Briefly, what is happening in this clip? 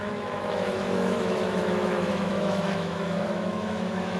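A pack of four-cylinder Super Stock race cars running laps together, several engines at once rising and falling in pitch through the turns.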